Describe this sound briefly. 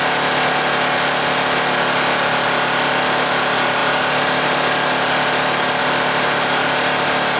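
2200-watt Quiet Power Technology inverter generator's engine running steadily.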